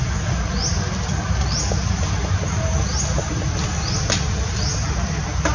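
Insects shrilling: a steady high whine with a short rising chirp repeating about once a second.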